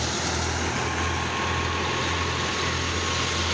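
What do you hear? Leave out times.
Wheat thresher running at harvest: a steady low pulsing drone under a broad even hiss.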